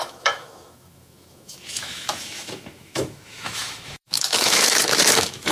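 A few small handling clicks, then after a quiet stretch a dense crinkling and tearing of packaging, loudest in the last second and a half, as a new part is unwrapped.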